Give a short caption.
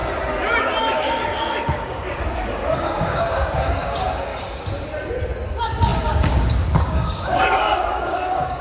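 Indoor volleyball play in a large gymnasium: thuds of the ball being hit and bouncing on the hardwood court, mixed with players' voices calling out, all echoing in the hall.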